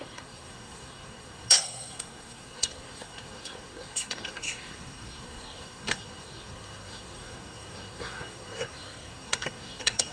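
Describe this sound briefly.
A wrench on the flywheel nut of a Maytag Model 92 engine, working the nut to line up its cotter-key hole.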